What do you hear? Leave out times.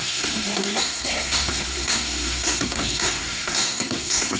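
Whole shrimp frying in hot oil, sizzling steadily, while a metal slotted spatula stirs them, scraping and clicking against the metal pot.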